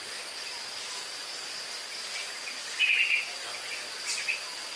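A steady high insect trill from the garden, faint, with a short burst of bird chirping about three seconds in and a few softer chirps after it.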